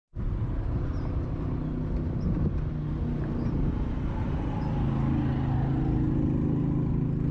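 Engine of a motor vehicle on the road, a steady low drone that grows louder about five seconds in.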